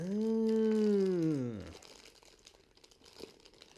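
A long drawn-out wordless vocal sound from a man, lasting about two seconds, rising a little in pitch and then sliding down. After it come fainter crinkles from a clear plastic bag being handled and opened.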